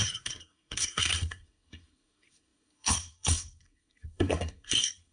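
Sharp metal-on-metal knocks with a short ring, about ten of them in pairs roughly half a second apart, as the broken remains of the striker pin are knocked out of the tool holder of a Bosch GBH 5-40 DCE rotary hammer.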